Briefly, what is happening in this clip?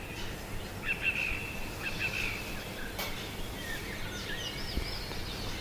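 Several small birds chirping and calling in short, quick notes throughout, over a steady low background hum, with a few sharp clicks.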